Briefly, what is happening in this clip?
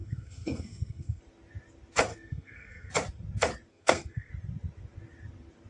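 Sharp mechanical clicks of the hand key that switches a Morse signalling lamp on and off, about eight at uneven spacing as dots and dashes are flashed, over a low rumble.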